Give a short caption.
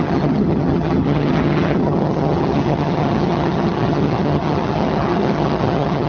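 Loud, steady rushing wind noise buffeting the microphone, as from a camera riding on a moving vehicle.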